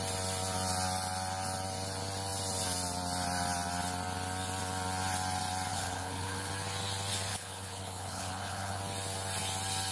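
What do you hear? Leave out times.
Backpack brush cutter's small petrol engine running at working speed while cutting weeds, its pitch dipping and rising slightly with the load.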